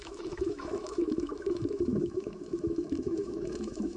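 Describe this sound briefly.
Underwater sound picked up by a camera in its waterproof housing: muffled water movement and gurgling, with scattered clicks and knocks.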